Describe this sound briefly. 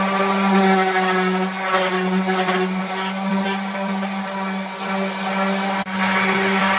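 A few short brushing strokes of a bristle hand brush sweeping sawdust off a wooden board.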